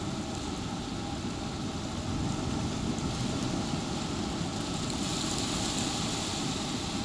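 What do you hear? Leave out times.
Ocean surf breaking and washing up the sand.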